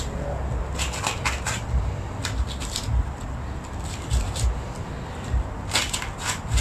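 Red deer hide being pulled and peeled off the leg by hand: short, irregular tearing rasps as the skin parts from the carcass, several in a row near the end.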